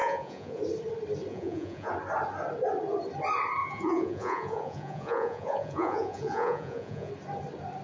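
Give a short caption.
Several dogs barking and yipping in a shelter kennel block, a dense, unbroken jumble of calls over a steady low hum.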